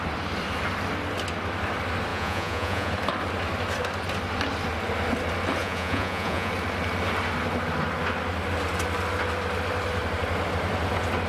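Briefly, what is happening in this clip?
Cat 390D demolition excavator with a high-reach boom running steadily under load: a constant diesel drone with a steady hydraulic whine over it, and scattered cracks and crunches as its hydraulic jaws break up concrete at the top of the building.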